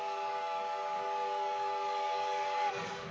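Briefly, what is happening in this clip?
Er-class steam locomotive Er 797-86 sounding its steam whistle as it departs.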